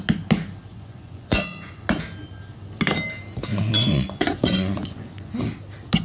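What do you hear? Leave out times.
Metal cutlery, a kitchen knife and spoons, tapping and knocking against an egg and the hard surface under its paper towel: many sharp clinks in irregular runs, the egg's shell cracking open.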